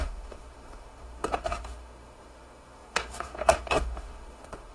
Sound effects > Objects / House appliances
PLASHndl-Blue Snowball Microphone Sandwich Box, Open, Close Nicholas Judy TDC
A sandwich box opening and closing.
Blue-brand, Blue-Snowball, close, foley, open, sandwich-box